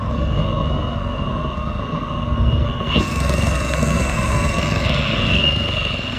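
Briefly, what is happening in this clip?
Electric mixer running, its beaters whipping a thick, creamy mixture: a steady motor whine that starts and stops abruptly several times.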